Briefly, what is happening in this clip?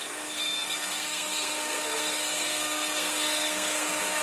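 CNC router spindle running with a 60-degree V-bit, cleaning up the edges of raised letters carved into a wooden sign. A steady whine with a rasp of cutting that comes and goes.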